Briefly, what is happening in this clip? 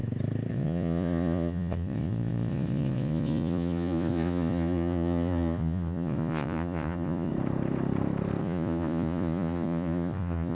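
Motorcycle engine heard from the rider's seat, its pitch rising and falling as the bike speeds up and slows in traffic.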